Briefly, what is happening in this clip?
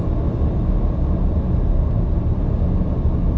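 A car driving along at low speed: a steady, low engine and road rumble.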